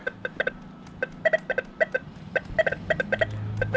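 XP Deus II metal detector giving many short, irregular beeps, chattering from electromagnetic interference. A steady low hum comes in about three seconds in.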